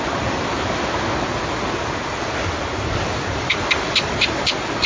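Marmoset giving a quick series of short, sharp, high chirps, about four a second, starting near the end, over a steady background hiss.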